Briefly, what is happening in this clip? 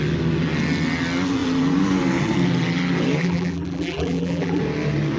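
Motocross dirt bikes racing, their engine notes rising and falling again and again as the riders open and close the throttle, with several bikes heard at once.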